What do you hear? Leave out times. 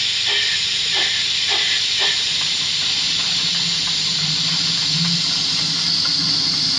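Sound module of a model Saxon IV K narrow-gauge steam locomotive (99 1599-2) playing a steady steam hiss, with five chuffs coming closer together as the locomotive starts off. A low running hum sets in underneath as it moves away.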